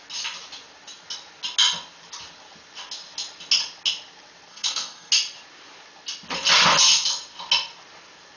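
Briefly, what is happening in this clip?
A Jack Russell terrier's claws and paws clicking and knocking on the metal rungs of an aluminium loft ladder as it climbs, in irregular taps.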